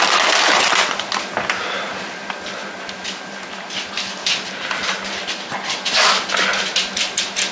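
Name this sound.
plastic packaging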